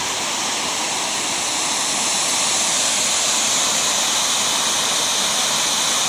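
Water pouring over a dam spillway and rushing down the creek below: a steady hiss of falling water that grows a little louder about two seconds in.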